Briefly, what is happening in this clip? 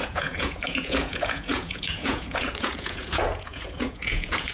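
Close-miked eating sounds: wet slurping of saucy fried noodles and steady chewing, with bites into a fried, breaded cheese pork cutlet.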